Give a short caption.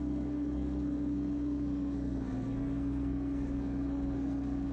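Mahindra compact tractor's diesel engine running steadily under load as the front-loader bucket pushes into brush.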